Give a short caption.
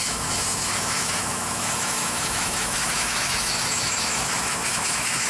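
Airbrush spraying paint, a steady hiss over the constant hum of an electric motor running.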